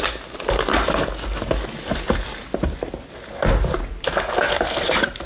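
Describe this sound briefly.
Plastic shrink-wrap crinkling and tearing as a sealed box of trading cards is unwrapped and opened, with sharp crackles throughout.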